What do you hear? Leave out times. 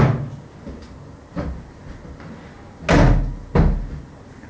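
Thuds and knocks of a low built-in cupboard being handled, its doors shutting: four separate knocks.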